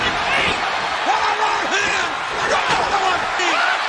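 Wrestling broadcast audio: a commentator talking over steady arena crowd noise, with a thud of a body hitting the ring right at the start.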